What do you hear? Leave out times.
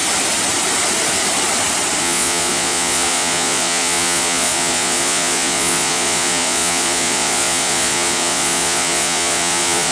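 Small waterfall pouring onto rocks and into a plunge pool: a steady, unbroken rush and splash of falling water.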